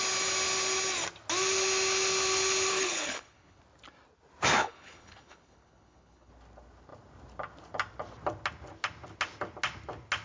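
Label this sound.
power drill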